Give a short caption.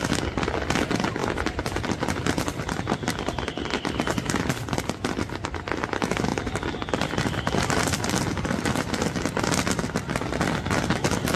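Aerial fireworks finale: many shells bursting with crackling in a dense, unbroken barrage.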